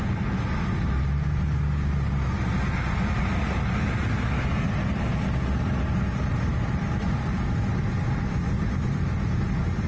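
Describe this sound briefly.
Steady road and engine noise heard inside a moving car's cabin: a continuous low drone with tyre hiss over it.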